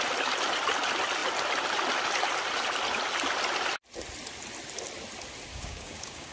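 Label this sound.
stream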